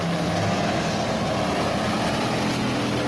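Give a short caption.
Engines of dirt-track stock cars racing around the oval: a loud, steady drone of several overlapping engine notes, with the noise of the cars running at speed.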